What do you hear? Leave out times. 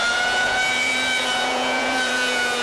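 Triton 180 mm electric hand planer running and taking repeated passes over rough hardwood. The motor's whine sags in pitch under the load of each cut and climbs back between passes.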